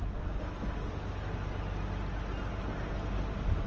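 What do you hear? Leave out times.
Fishing boat under way: its engine running steadily beneath the rushing, churning water of the wake.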